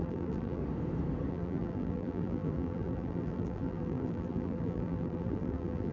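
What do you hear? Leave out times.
Steady, even cabin noise of an Airbus A319-131 under power, heard inside the cabin: the twin IAE V2500 engines running and the airflow around the fuselage.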